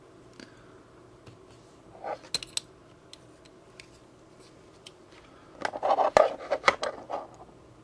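Clinking, clattering of small hard objects: a few light clicks, a short clatter about two seconds in, and a longer, louder clatter about five and a half seconds in.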